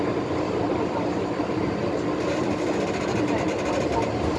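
MTR M-Train electric multiple unit running, heard from inside the carriage: a steady rumble of wheels and running gear with a steady hum underneath.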